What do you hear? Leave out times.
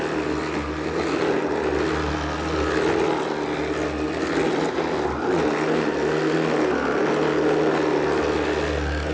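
Shark cordless sweeper's motor and brush roll running steadily as it is pushed over carpet.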